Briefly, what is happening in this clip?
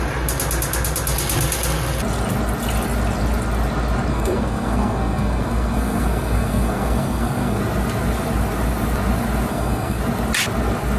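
Soup simmering in an iron frying pan with pork belly, daikon and carrot, a steady bubbling hiss.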